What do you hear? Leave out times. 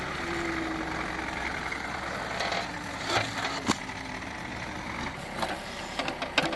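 Case 770EX backhoe loader's turbocharged 3.9-litre FPT diesel engine working under hydraulic load, its pitch rising and falling as the loader bucket lifts and pushes a boulder.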